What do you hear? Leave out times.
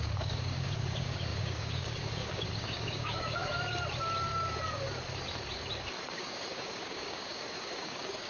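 Outdoor rural ambience.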